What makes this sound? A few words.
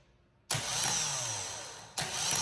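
starter motor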